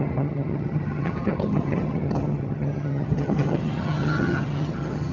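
Firecrackers and fireworks going off across a city at night: scattered, irregular pops and bangs over a steady background din.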